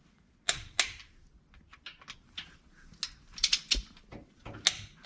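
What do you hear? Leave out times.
Ratchet wrench clicking in short runs of strokes, with pauses between, as the cam retaining plate bolts on the front of an LS V8 block are run in and tightened.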